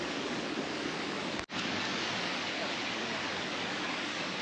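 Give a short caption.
Jungle stream rushing over rocks and a small cascade, a steady loud rush of water.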